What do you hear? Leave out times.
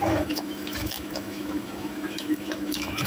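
Close-up chewing and biting of smoked pork wrapped in lettuce: faint wet mouth sounds and crisp clicks.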